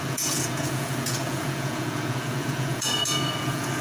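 A spatula scraping and clinking against a non-stick kadai as a tomato masala is stirred, with a few sharper knocks. A steady low hum runs under it.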